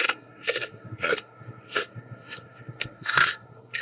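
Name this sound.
chewing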